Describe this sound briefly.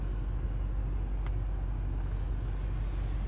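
Steady low drone of a 2022 BMW X6M heard from inside the cabin on the move, with several short bursts of scraping noise.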